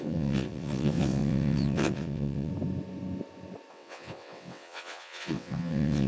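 JCB 3DX backhoe loader's diesel engine running, fading out for a couple of seconds in the middle and coming back about two thirds of the way in, with several sharp knocks over it.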